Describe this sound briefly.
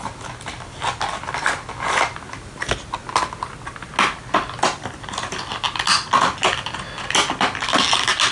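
A diecast model car's box packaging being opened by hand.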